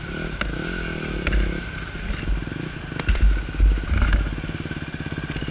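Dirt bike engine running at low revs with a steady putter, revving up slightly near the start, with a few dull knocks.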